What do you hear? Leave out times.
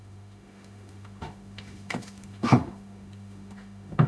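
A few soft knocks and squishy handling sounds as a marinated mutton leg is placed into a large cooking pot, over a steady low hum.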